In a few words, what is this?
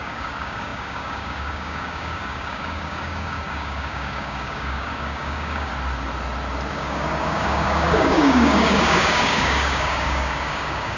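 bus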